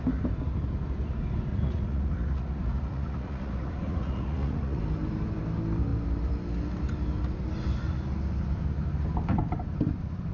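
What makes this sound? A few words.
tyre shop machinery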